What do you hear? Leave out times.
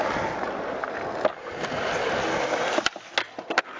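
Skateboard wheels rolling on smooth concrete, broken by sharp tail pops and landing clacks, with the board scraping along a metal rail. Several short runs cut one after another, each starting and stopping abruptly.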